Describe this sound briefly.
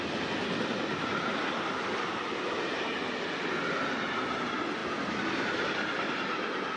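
A freight train of covered hopper wagons rolls past at speed behind an Alstom BB 36000 electric locomotive.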